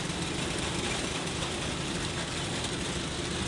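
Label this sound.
tank engine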